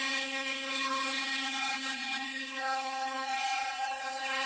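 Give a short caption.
A small motor running with a steady buzz at one unchanging pitch.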